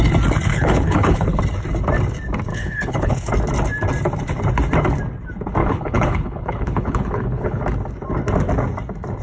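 Wheeled plastic recycling bin being pulled over snow and pavement, its wheels rumbling and clattering, with footsteps. The noise eases about halfway through.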